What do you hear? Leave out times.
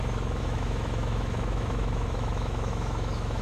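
Small engines on an electrofishing boat, the generator and the outboard motor, running steadily with a low pulsing rumble.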